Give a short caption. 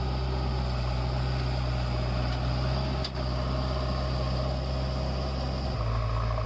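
JCB 3DX backhoe loader's diesel engine running under hydraulic load as it works the digging arm.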